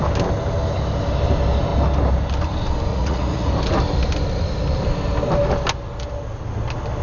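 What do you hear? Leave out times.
Engine and road noise of a DAF XF truck heard from inside the cab as it drives at speed: a steady low rumble with scattered clicks and rattles.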